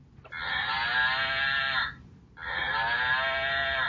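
Plush toy cow's built-in sound mooing: two long moos in a row, a third beginning near the end.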